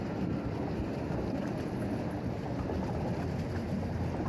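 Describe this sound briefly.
Steady low rumble of wind buffeting the microphone on an open pedal boat on the lake.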